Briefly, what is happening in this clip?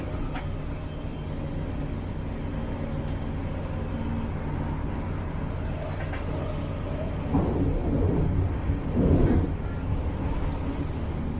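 Diesel multiple unit running at a steady pace, its engine and running gear giving a constant low hum.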